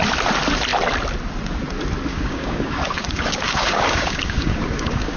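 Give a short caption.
A hooked trout splashing and thrashing at the surface of the pond in bursts.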